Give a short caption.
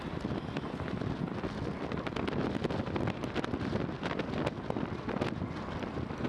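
Wind buffeting a phone microphone held out of a moving car's window, with irregular thumps over steady road and traffic noise.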